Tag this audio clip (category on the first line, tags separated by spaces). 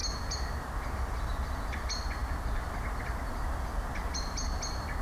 Soundscapes > Nature
soundscape raspberry-pi field-recording alice-holt-forest meadow nature phenological-recording natural-soundscape